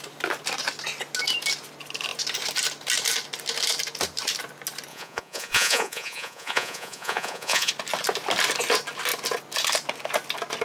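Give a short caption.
Irregular clicks, taps and rustles of hand work on an engine: a plastic intake manifold and its rubber gaskets being handled and fitted. One sharp knock.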